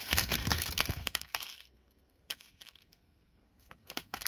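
Thin plastic zip bags of small square resin drills crinkling as they are handled, with the drills clicking against each other inside. The crinkling stops about one and a half seconds in, and after a couple of quiet seconds a few scattered crinkles and clicks follow.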